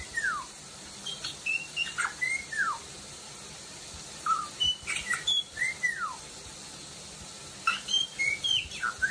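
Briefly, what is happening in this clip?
White-bellied caique whistling a repeated phrase of short chirped notes and falling slurred whistles.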